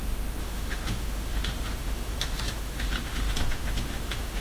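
Computer keyboard typing: a run of quick, irregular key clicks, starting about a second in.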